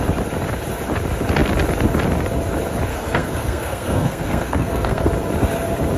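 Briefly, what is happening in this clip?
Train running along the track, heard from on board: steady rumble and wind on the microphone.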